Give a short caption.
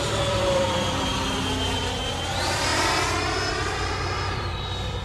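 Electric ducted fan of a radio-controlled MiG-17 jet whining in flight.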